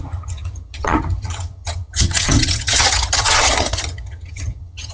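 Trading cards being handled by hand: irregular rustling, sliding and crinkling as cards are flipped through and shifted, loudest between about two and four seconds in.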